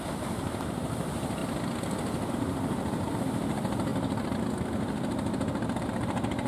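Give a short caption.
Motors of fishing boats coming in from sea make a steady, continuous drone.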